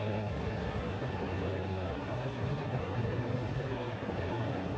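Steady low rumble and hum of a busy exhibition hall, unchanging throughout.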